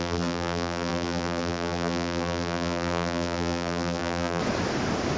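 River rapids: water rushing and tumbling steadily over low rock ledges in a constant, even roar of white noise.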